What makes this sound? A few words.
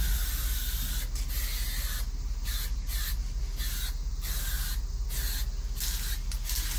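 spray paint can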